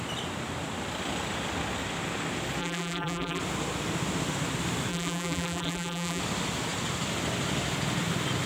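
Muddy floodwater rushing through a sluice channel below the bridge: a steady, even rushing noise, a little louder in the middle.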